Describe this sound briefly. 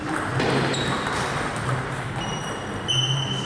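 Table tennis rally: the plastic ball knocking back and forth off the rubber bats and the table.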